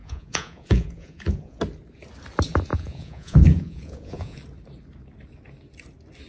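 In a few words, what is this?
chewing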